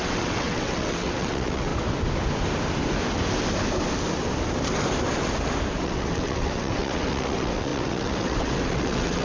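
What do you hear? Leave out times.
Small surf breaking and washing up the beach in a steady rush, with wind on the microphone.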